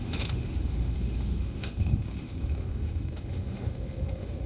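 Uneven low rumble of a bicycle ride: wind buffeting a phone microphone and tyres rolling on pavement, with a couple of sharp clicks in the first two seconds.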